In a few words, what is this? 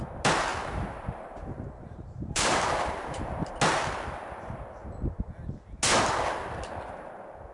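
pistol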